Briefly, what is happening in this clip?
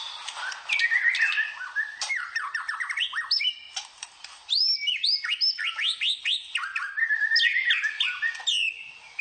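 White-rumped shama (murai batu) singing: a loud, near-continuous stream of varied whistled phrases with quick up-and-down sweeping notes and chattering runs, broken by a few short pauses.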